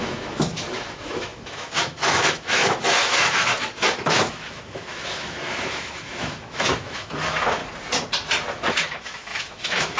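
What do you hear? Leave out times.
A roll of adhesive puff-sheet film rustling, crinkling and rubbing as it is handled and unrolled, in many short bursts.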